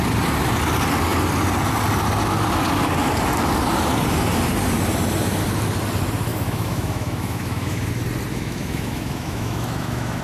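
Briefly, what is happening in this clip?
Street traffic.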